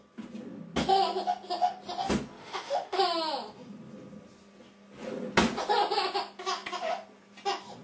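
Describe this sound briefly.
A toddler laughing in repeated loud bursts, with several sharp knocks of a wooden drawer being banged shut among the laughs.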